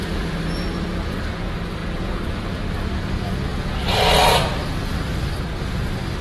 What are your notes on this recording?
Sitting on the corner street, Traffic Sound